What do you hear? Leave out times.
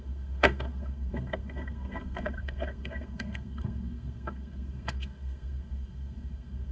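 Small flathead screwdriver clicking and ticking against a screw as it is backed out of a white plastic control-panel faceplate, with a removed screw set down on a wooden tabletop.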